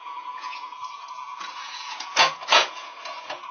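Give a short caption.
A metal tin case handled and its lid shut, with small plastic toy figures set down beside it: a string of clicks, knocks and light metallic clatters.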